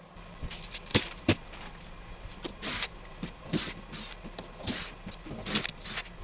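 Cordless drill/driver backing screws out of a plywood shipping crate: short bursts of the drill spinning, mixed with sharp clicks and knocks of the screws, brackets and wood being handled.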